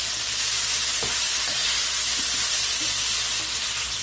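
Sliced zucchini and squash sizzling steadily as they sauté in a hot pan, with a few light scrapes of a utensil stirring them.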